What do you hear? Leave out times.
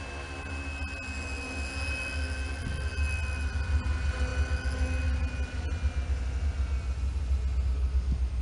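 Radio-controlled model helicopter with a diamond rotor head running and hovering.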